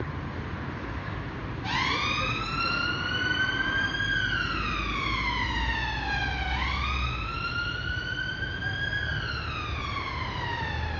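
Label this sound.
siren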